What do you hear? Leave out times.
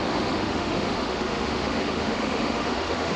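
Small farm tractor's diesel engine running steadily as it tows a passenger trailer over a dirt track, with occasional knocks and rattles from the ride.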